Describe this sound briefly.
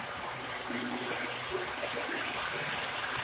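HO-scale model train, an FS E444 electric locomotive hauling UIC-X coaches, rolling along the track: a steady rushing rattle of small metal wheels on rail.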